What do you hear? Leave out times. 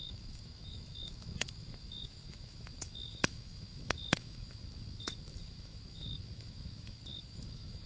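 Small wood campfire crackling, with scattered sharp pops.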